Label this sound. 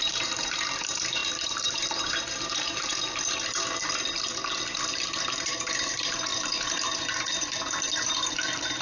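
water tap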